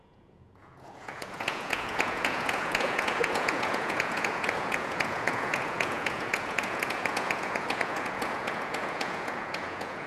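Audience applauding, rising about half a second in after a short hush and tapering off near the end, with many single sharp claps standing out.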